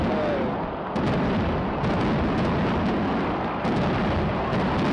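Aerial firework shells bursting one after another, loud booms running together into a near-continuous rumble, with fresh blasts about a second in and again near four seconds.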